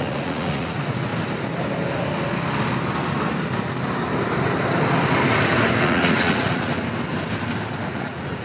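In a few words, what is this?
road traffic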